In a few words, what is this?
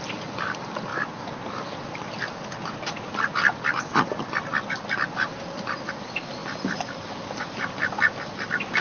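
duck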